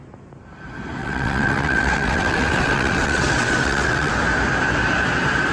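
Kyushu Shinkansen bullet train passing through the station non-stop at speed. A rushing noise builds about half a second in and then holds loud and steady, with a steady high whine running through it.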